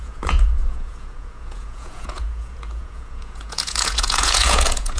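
Hockey trading cards being handled: a soft tap about half a second in, then about a second and a half of crinkling, tearing paper noise near the end.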